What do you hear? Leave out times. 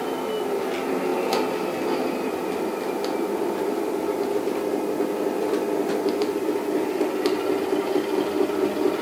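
Model railway locomotives running on the layout.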